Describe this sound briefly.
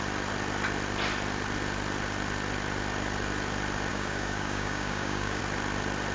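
Class 37 diesel locomotive's engine idling steadily with a low, even hum.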